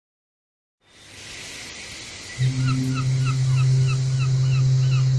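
A rushing sea-like noise fades in about half a second in, then a deep, steady ship's horn blast sounds for about three seconds, the loudest part, with gulls giving quick repeated short cries over it; it all cuts off just before the end.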